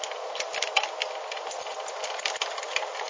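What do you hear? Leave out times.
Irregular small clicks, scrapes and rattles of hard plastic Nerf blaster parts being handled and fitted together, with a small precision screwdriver turning screws into the plastic shell.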